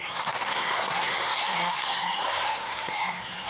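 Cordless battery-powered string trimmer with a plastic blade head running and cutting through weeds: a steady electric motor hum with the swish of stems against the head.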